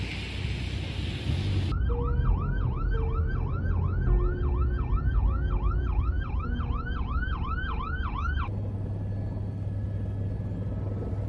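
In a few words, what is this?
siren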